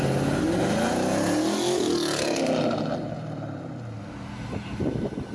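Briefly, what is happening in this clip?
Car engines as cars drive off one after another; one revs hard.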